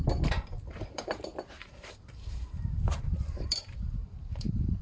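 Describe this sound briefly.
Socket ratchet wrench clicking in quick runs as bolts at a car's front wheel hub are worked, with scattered sharp metal clinks between the runs.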